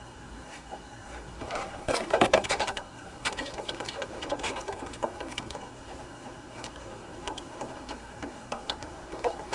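Hand screwdriver driving small screws through a clear polycarbonate RC car body to mount a drag wing: a dense run of plastic clicks and rattles about two seconds in, then scattered light ticks.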